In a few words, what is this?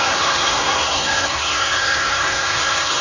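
hair dryer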